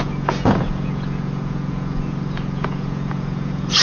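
A few light clicks and knocks as screws, washers and the plastic rifle case are handled, then a cordless drill spins up briefly near the end.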